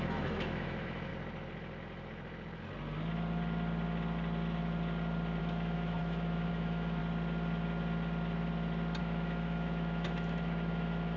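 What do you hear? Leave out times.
Compact backhoe tractor's engine running.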